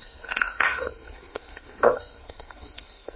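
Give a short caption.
Crickets chirping steadily in a constant high pulsing drone. Water is poured from a plastic bottle into a glass.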